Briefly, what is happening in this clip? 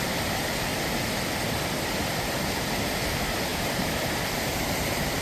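Steady rushing of a mountain stream and waterfall tumbling over rocks, a continuous roar of water.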